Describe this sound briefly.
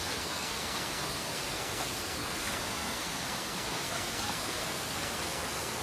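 Steady, even rushing of a waterfall.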